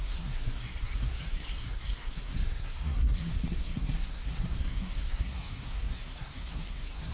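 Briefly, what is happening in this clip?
Field ambience: a steady high-pitched insect drone, with gusts of low wind rumble.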